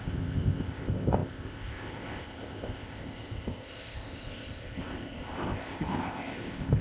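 Align T-Rex 550 electric RC helicopter in flight, its rotor and motor whine faint and steady over a low, uneven rumble.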